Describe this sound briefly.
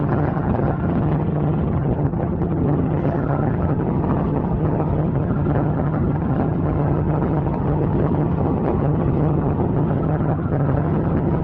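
Loud, steady wind rushing over a camera microphone in paraglider flight, with a faint wavering whistle above it.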